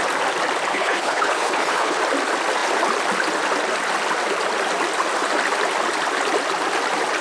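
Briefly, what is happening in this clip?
Shallow rocky stream running over stones and low ledges, a steady water noise that does not let up.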